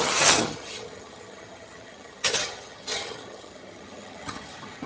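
Metal loaf tins set down on a stainless steel counter: two sharp clanks about two and a half and three seconds in, after a louder clatter at the very start. A few faint ticks follow, over a steady low hum.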